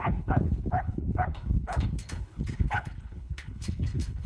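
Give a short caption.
A herding dog barking repeatedly at sheep in short, sharp barks.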